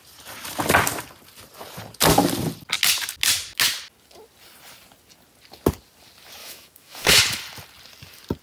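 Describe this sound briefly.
Dry sticks and branches snapping as they are broken, about ten sharp cracks at irregular intervals with quiet gaps between.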